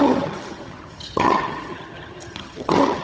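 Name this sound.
tennis ball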